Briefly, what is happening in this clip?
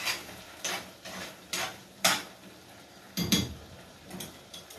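Eggs being stirred in a non-stick frying pan with a metal utensil.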